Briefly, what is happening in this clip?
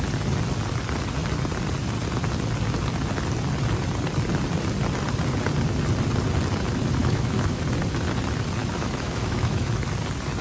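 Steady rush of turbulent stormwater churning up through a flooded retention pond as it overflows.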